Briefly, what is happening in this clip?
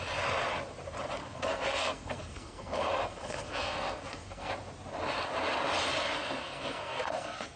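Folded cardstock parts of an origami combination lock rubbing and scraping as they are handled.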